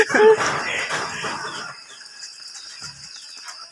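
Crickets chirring steadily in the background. In the first half-second a voice trails off, and a noisy rustle fades out by about two seconds in.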